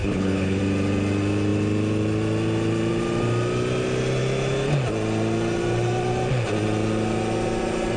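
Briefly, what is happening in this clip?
Kawasaki Z900RS inline-four engine through a full-system exhaust, running steadily under way. Its pitch climbs slowly over long stretches and drops back several times at gear changes.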